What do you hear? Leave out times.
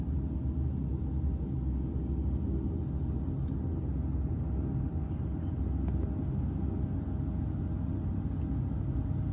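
Dash 8-400 turboprop engines and propellers heard from inside the cabin while the airliner taxis.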